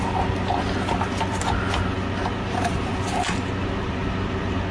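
Scattered light clicks and taps of plastic parts as the opened Milwaukee angle grinder's switch housing is handled and wiggled, the loudest about three and a half seconds in, then only a steady low hum.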